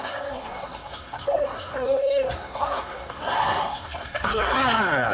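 Chickens clucking, with many short high falling peeps over them, and a longer held call near the end.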